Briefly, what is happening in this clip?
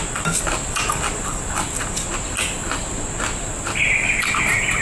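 Close-up eating sounds of fried noodles with bean sprouts: chewing, slurping and small crunches, with many short clicks and taps from the fork.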